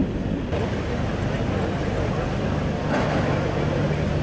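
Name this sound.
outdoor ambience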